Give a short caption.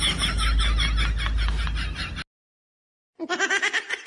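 High-pitched laughter in fast repeated bursts.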